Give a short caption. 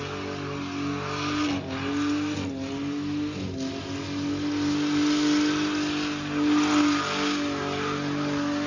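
Ford Falcon sedan doing a burnout: the engine is held at high revs with repeated brief dips and rises in pitch, over the squeal of the spinning rear tyres.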